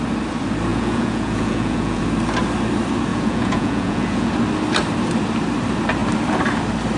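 JCB 3DX backhoe loader's diesel engine running steadily while the backhoe digs soil. Several short, sharp clanks come from the backhoe arm and bucket, the loudest about five seconds in.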